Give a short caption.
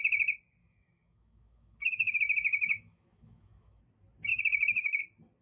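Yellow-vented bulbul calling in a cage.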